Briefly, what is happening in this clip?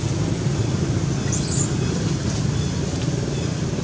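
Steady low outdoor rumble.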